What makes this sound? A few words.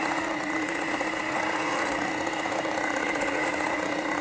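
hand mixer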